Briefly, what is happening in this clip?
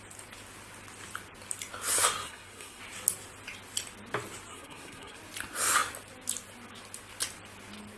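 Close-up eating sounds: chewing of rice and curry eaten by hand.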